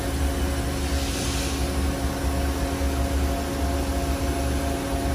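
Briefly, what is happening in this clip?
Steady hum of machine-shop machinery running.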